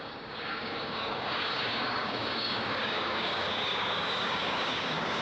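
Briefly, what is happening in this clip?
Boeing 787 twin-engine jetliner flying a low pass.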